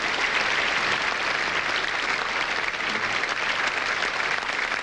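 Concert audience applauding, a steady, dense clatter of many hands.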